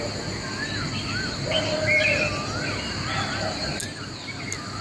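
Birds singing at dawn: repeated whistled notes that rise and fall, over a steady low background hum of outdoor noise. A single brief click comes about four seconds in.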